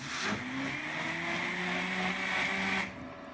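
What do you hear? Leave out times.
Bugatti Vento blender running a pulse program with water churning in the jar.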